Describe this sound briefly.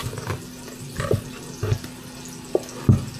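Bagel dough being worked loose from a stainless-steel bread machine pan, with scattered soft knocks and scrapes of hand and utensil against the metal.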